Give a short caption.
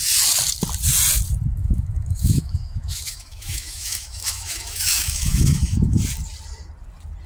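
Footsteps crunching through dry fallen leaves in uneven bursts over a steady low rumble.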